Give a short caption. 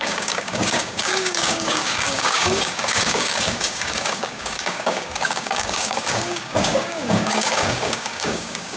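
Irregular clicks and rustling of toy packaging being handled, with a muffled voice now and then in the background.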